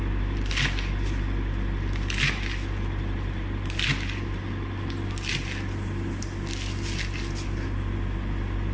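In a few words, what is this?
knife cutting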